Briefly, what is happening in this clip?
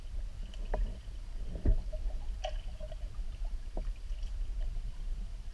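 Muffled underwater river sound heard from a submerged camera.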